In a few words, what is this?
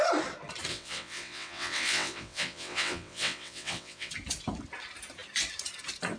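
dog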